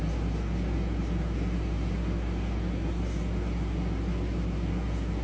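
Steady low hum with a faint hiss, even and unchanging throughout: constant background room noise.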